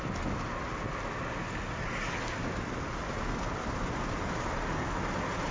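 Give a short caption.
Wind rushing in through an open rear window of a moving car, over steady road noise.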